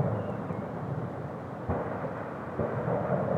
Soundscapes > Nature
Switzerland Kandersteg booms birds
Recording of nearby birds and mysterious distant boom sounds high above Kandersteg near Oeschinensee. Recorded April 26 2025 with Clippy EM272s.